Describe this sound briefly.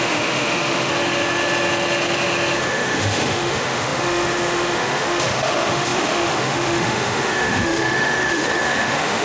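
Arburg injection moulding machine running: a steady hum from its electric motor and hydraulic pump, with a held whine.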